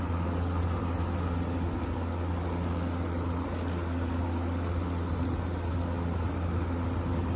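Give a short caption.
Ryobi 40-volt 20-inch brushless cordless push mower starting up.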